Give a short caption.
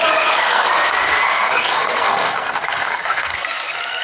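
Traxxas Slash RC truck's electric motor whining.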